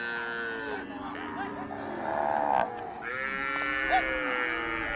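A herd of cattle mooing, several long calls overlapping one another.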